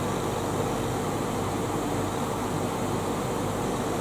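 Steady background hiss with a faint low hum and a faint steady tone, with no distinct sounds: room tone.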